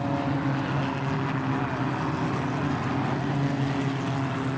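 Engines of a pack of small stock cars running together at race speed around the oval, a steady mix of several engines.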